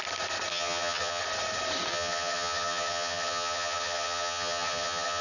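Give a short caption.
Steady fan-like machine hum and hiss carrying a faint steady whine.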